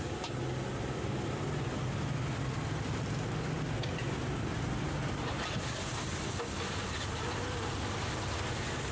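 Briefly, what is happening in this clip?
Metal spatula scraping and clanking against a steel wok while prawns, meat and vegetables sizzle over high heat: stir-frying. A steady low hum runs underneath.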